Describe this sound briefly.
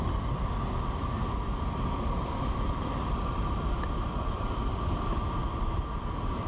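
Steady rumbling wind noise on the microphone on the open deck of a cruise ship under way, over a constant hum.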